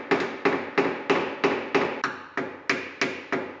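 Paintless dent repair: a small hammer striking a tap-down tool against a dent in a car door panel, tapping the ding back in. The taps are steady and even, about four a second, each ringing briefly.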